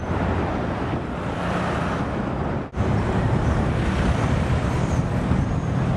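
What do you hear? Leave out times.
Busy city avenue traffic: cars, buses and trucks running and passing in a steady rumble.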